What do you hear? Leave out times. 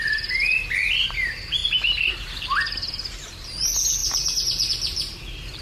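Several songbirds chirping and singing in short, overlapping phrases.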